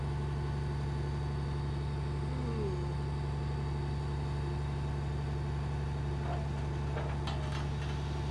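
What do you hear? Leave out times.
Diesel engine of a crane truck running steadily at a constant speed.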